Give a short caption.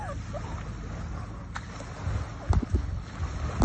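Jet ski engine idling low out on the water as it moves off, under wind buffeting the microphone in several sudden thumps.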